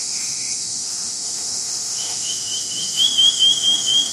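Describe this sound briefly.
A steady high insect chorus.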